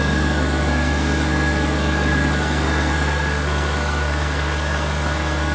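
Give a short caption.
Yoshida YEG-280 soundproofed diesel welding generator running steadily with a low hum.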